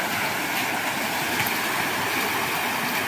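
Floodwater of a swollen river rushing steadily past.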